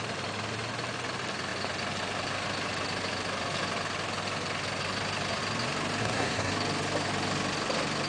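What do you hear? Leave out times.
Diesel engine of a Mercedes-Benz car-transporter truck running at low revs as the truck drives slowly past, a steady low drone under an even hiss.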